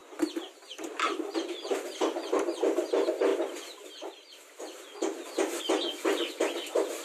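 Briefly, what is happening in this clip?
Chickens clucking on and off.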